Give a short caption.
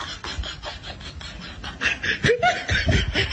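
People laughing hard in quick, rapid pulses that grow louder and higher.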